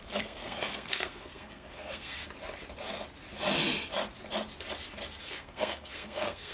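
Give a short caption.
Pen tracing firmly over a printed design on paper laid on Styrofoam, pressing the lines into the foam: a run of short, irregular scratching strokes.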